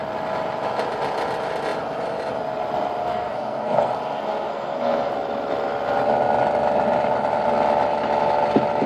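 Benchtop drill press running steadily with a constant motor hum while its bit bores holes into a block of scrap wood. There are a few light knocks near the end.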